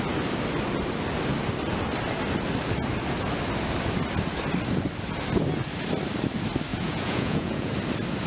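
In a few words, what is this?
waterfall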